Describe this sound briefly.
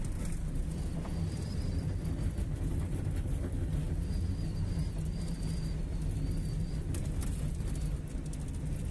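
Steady engine and tyre rumble inside a car driving on a dirt road.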